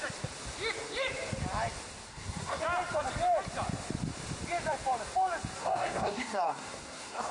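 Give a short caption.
Voices of footballers and onlookers calling and shouting around the pitch, several at a time, with no clear words.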